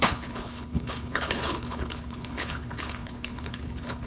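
Plastic soft-bait packaging crinkling as packs are handled and pushed into a tackle backpack's clear plastic storage pocket, with a sharp tap just after the start.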